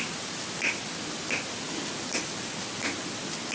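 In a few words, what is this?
finger snap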